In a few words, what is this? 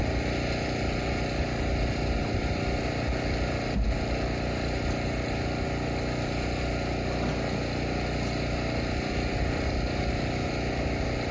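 nail gun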